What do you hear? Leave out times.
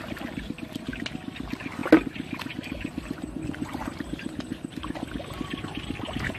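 Feet and hands splashing and sloshing in shallow muddy water, over a steady low pulsing hum.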